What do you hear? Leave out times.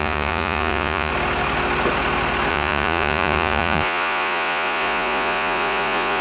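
Flatbed tow truck's engine idling steadily, with a low rumble and a steady hum.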